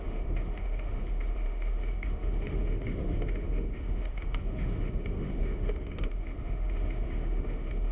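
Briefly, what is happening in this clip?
Steady rush and rumble of wind on the microphone of a camera riding along on a moving bicycle, with road noise from the ride.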